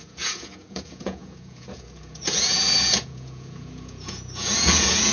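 A 12-volt cordless drill whirring as it bores a hole into a wooden board: a short run of under a second about two seconds in, then a longer, louder run starting near the end. A few light handling clicks come before it.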